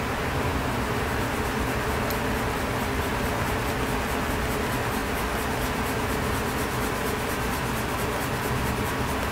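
A colored pencil shading on sketchbook paper: a fast run of short, light strokes scratching softly over a steady background hiss, thickest through the middle of the stretch.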